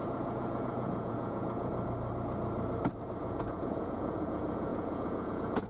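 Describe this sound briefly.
Diesel tractor engine idling steadily, with a constant multi-toned drone.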